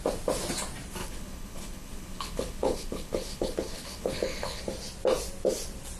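Marker pen writing on a whiteboard: a faint run of short strokes and taps as numbers are written, the strongest about two and a half and five seconds in.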